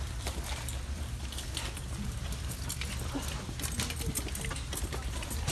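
Clear plastic blister packaging of a carded action figure crinkling and clicking irregularly as it is handled close to the microphone, over a steady low hum.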